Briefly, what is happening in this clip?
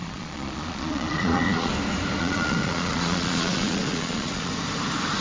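TLK passenger train behind an electric locomotive pulling into a station.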